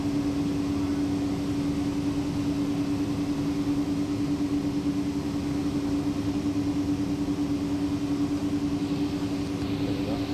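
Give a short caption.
Inside the cabin of a Boeing 777-200, its Pratt & Whitney PW4000 jet engines are running at taxi idle.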